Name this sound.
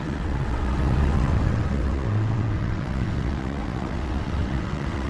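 vehicle engine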